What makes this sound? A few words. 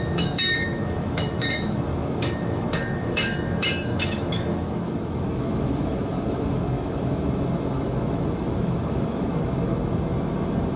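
hammer and anvil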